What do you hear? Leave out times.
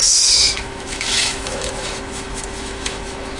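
A large photo print being slid and handled.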